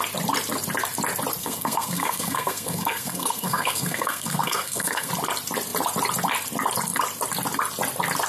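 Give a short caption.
Aquarium bubbler gurgling: a steady, dense stream of small bubble pops without a break.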